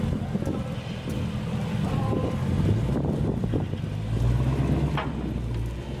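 Dodge Challenger V8 engine rumbling at low speed as the car drives slowly. The engine pitch rises between about two and a half and four and a half seconds in, as it picks up a little throttle, then settles.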